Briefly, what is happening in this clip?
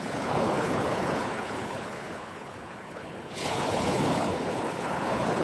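Sea surf breaking on a pebble beach.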